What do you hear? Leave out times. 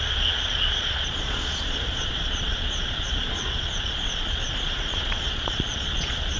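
Night chorus of calling insects and frogs.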